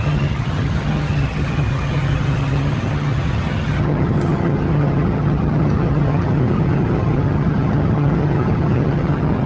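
Steady vehicle noise, which about three and a half seconds in jumps suddenly louder into a steady low engine hum.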